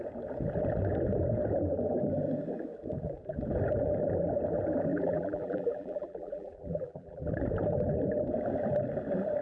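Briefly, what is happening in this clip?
Scuba regulator exhaust bubbles heard underwater.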